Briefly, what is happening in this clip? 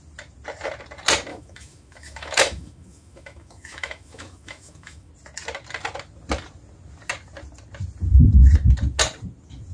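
Plastic Nerf Disruptor blasters being loaded and handled: a string of separate clicks and clacks from foam darts going into the revolving cylinders and the mechanisms being worked.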